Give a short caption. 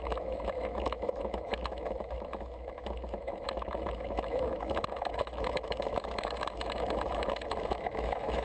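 Single-speed 29er mountain bike rolling over a dirt singletrack, heard through a ride-along action camera: a steady rushing noise with a low rumble and constant small knocks and rattles as the bike bumps over the ground.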